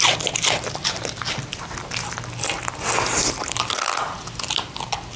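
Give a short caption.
A dog crunching and chewing hard, dry rusks (toasted bread cubes).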